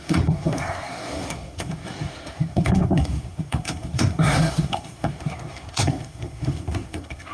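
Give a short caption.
Rubber door gasket of a washing machine being pulled and pressed by hand onto the rim of the drum opening: irregular clicks, taps and rubbery rubbing and squeaks as the seal is worked into place.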